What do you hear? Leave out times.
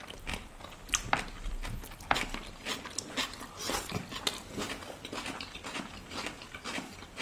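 Two people eating by hand: chewing and biting, with frequent small clicks and taps of food against plates and bowls.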